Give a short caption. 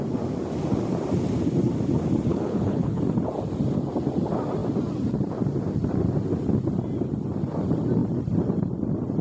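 Loud wind buffeting the microphone over the steady wash of surf breaking on the beach.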